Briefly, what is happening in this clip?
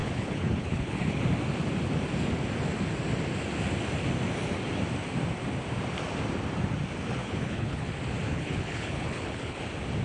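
Ocean surf washing steadily on the shore, with wind buffeting the microphone.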